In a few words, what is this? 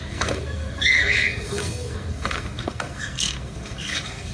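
parrot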